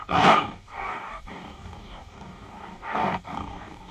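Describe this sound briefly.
Tiger roaring.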